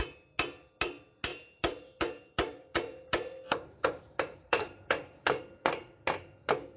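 Steady hammer blows on a Bajaj Pulsar's swing arm pivot axle, about three a second, each with a short metallic ring, driving the axle through the swing arm bushes until it comes out the far side.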